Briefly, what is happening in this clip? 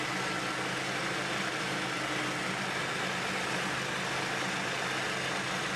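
Bandsaw sawmill cutting through a log: the Kohler Command Pro engine runs steadily under load while the band blade saws the cant.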